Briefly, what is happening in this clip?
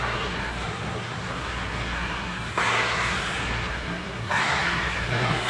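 Ice-hockey skate blades scraping and carving the rink ice in bursts of hissing noise.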